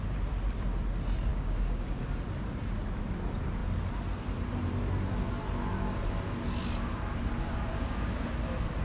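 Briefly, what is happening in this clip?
Seafront promenade ambience: a steady low hum of road traffic, with faint voices of people walking by.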